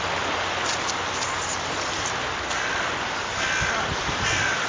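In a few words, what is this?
river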